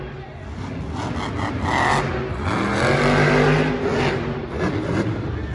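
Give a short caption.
Monster truck's engine revving hard in surges, its pitch rising and falling as the truck is driven around the dirt course.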